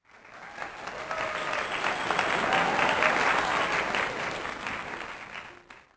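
Crowd applause, many hands clapping, laid over a channel intro. It fades in about half a second in, swells, then fades away shortly before the end.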